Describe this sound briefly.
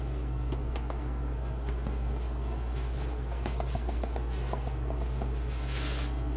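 Steady low mechanical hum.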